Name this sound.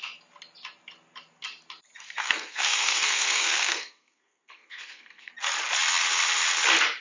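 power tool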